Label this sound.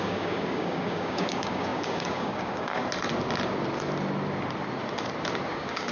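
vinyl film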